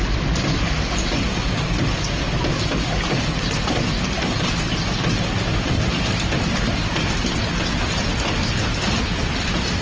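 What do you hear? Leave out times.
Steady rain falling, with many small drop ticks pattering through a continuous hiss.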